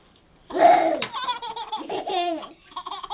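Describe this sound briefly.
A baby laughing hard in several bouts, with a young child laughing along.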